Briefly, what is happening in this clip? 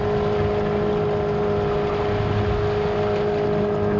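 Small aluminium boat under way, its motor running steadily with a constant whine, over wind and water noise.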